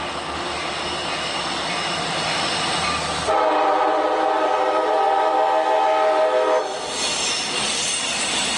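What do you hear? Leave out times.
A CSX GP40-2 diesel locomotive's K5LA five-chime air horn sounds long, long, short, long, the grade-crossing signal pattern. Under it runs the steady rumble and wheel clatter of the freight train rolling by.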